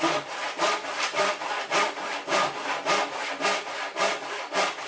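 Hand saw cutting through a length of timber, with steady back-and-forth strokes at about two a second.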